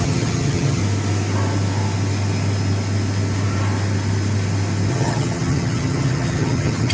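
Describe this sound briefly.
Steady low hum of a small running machine, with a few faint clicks.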